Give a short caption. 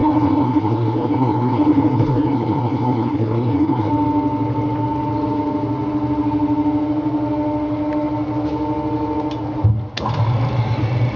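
Diosna S120 Plus paddle mixer running empty.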